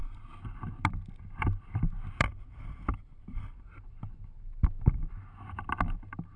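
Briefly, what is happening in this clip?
Water sloshing and splashing against the plastic hull and outrigger float of a Hobie sailing kayak, with many sharp knocks and clicks through the boat.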